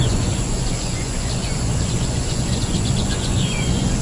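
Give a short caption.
Edited outdoor ambience.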